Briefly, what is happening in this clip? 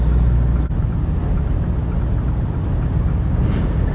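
Diesel semi-truck engine running steadily with a low hum, with a few short hisses part-way through.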